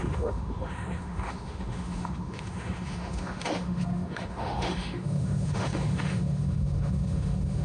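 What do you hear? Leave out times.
Outdoor ambience with faint, indistinct distant voices over a steady low hum, with a few soft knocks or footsteps.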